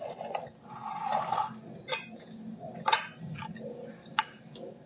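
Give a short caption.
Metal fork and spoon clinking and scraping against a plate while pulling apart roast chicken.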